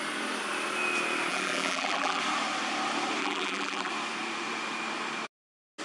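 Steady outdoor background noise. A faint high hiss stops about one and a half seconds in, and the sound cuts out to silence for about half a second near the end.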